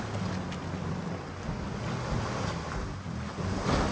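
Sea waves washing and wind rushing, with a low steady hum underneath and a swell near the end.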